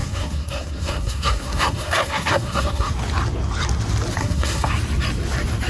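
Dogs heard faintly, with a quick run of short, sharp dog sounds about one and a half seconds in and a few single ones later.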